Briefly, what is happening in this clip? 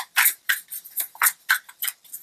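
Tarot cards being handled in the hands.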